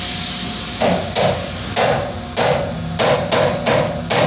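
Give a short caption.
Automatic tunnel car wash heard from inside a car: a steady machinery hum.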